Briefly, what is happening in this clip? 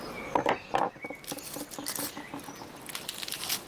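Irregular clicks and knocks of hands-on food preparation on a wooden table: a wooden lid set over a wooden bowl of dough, a small knife peeling onions.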